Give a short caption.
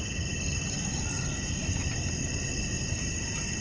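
Crickets in a night chorus, a steady high-pitched trill at several pitches, over a faint low rumble.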